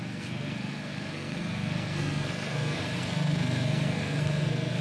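A motor vehicle's engine running nearby with a steady low hum, growing louder through the clip and loudest toward the end.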